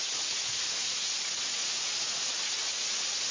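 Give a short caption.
Steady rain falling on a paved courtyard, an even hiss.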